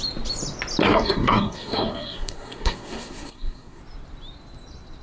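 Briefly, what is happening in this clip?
A heavy old wooden door being shifted on a barn floor.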